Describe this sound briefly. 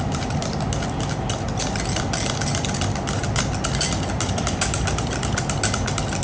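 Wire whisk beating cream cheese and egg in a glass mixing bowl: rapid clicking and ticking as the wires strike the glass.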